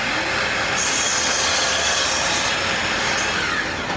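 Electric miter saw spinning up with a rising whine, then its blade cutting through a white oak floorboard for about two seconds, loudest during the cut, followed by the motor winding down.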